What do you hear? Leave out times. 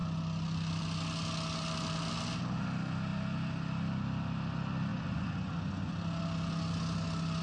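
The Honda 690 V-twin engines of a Breeze 420 hovercraft running steadily, with a strong low drone.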